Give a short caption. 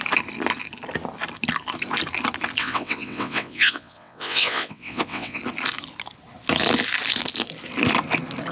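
Close-miked chewing of kielbasa sausage and fried rice: a steady run of wet mouth sounds and small clicks.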